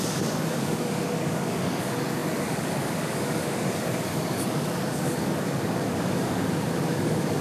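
Steady jet airliner cabin noise on approach for landing: a low, even rumble of the engines and airflow with a faint steady hum.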